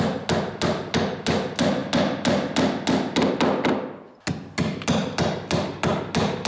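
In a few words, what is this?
power tool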